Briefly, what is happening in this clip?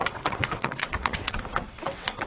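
Side curtain of a curtainsider trailer being fastened.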